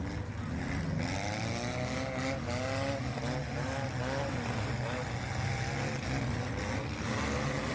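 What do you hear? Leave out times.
Several compact derby cars' engines revving hard over one another, rising and falling, with sharp crashes now and then as the cars ram each other.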